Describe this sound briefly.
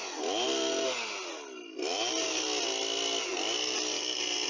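Husqvarna 61 two-stroke chainsaw running hard while ripping a wooden beam lengthwise.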